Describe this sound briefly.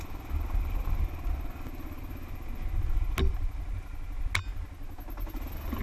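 Dual-sport motorcycle running along a dirt trail, with a steady engine rumble. Sharp knocks and clatters come several times along the way.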